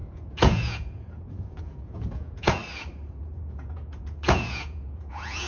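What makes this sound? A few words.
nail gun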